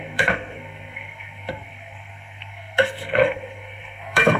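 A spatula scraping and clanking against a stainless steel pan as fried rice is stirred and tossed: several sharp clanks with a brief metallic ring at irregular intervals, the loudest near the start and near the end.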